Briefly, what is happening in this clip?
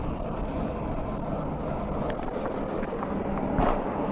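Motorcycle riding at road speed, with wind rushing over the microphone.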